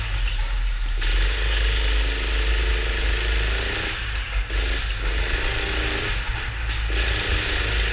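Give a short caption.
Go-kart engine heard from on board, revving up along the straights and dropping off each time the throttle is lifted for a corner, several times over, with a steady low rumble underneath.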